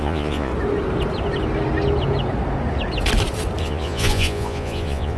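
Chickens clucking and chirping in short, quick calls. There is a loud knock a little past halfway and a smaller one about a second later.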